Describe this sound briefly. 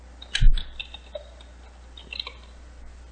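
Computer keyboard being typed on.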